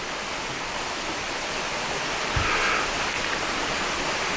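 Steady, even rushing noise in the night air, with one soft low knock about two and a half seconds in.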